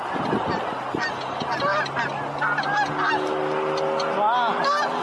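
A flock of Canada geese honking in flight, many short overlapping calls that come thicker and louder near the end.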